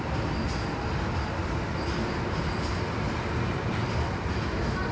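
Train running in the station: a loud, steady low rumble.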